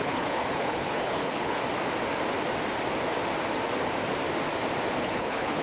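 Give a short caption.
River water rushing over rocky rapids: a steady, unbroken rush with no change in level.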